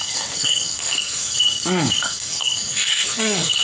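Crickets chirping at night, short chirps repeating about three times a second over a steady high insect drone. Twice a man lets out a short voiced sound that falls in pitch, and there is a brief hiss about three seconds in.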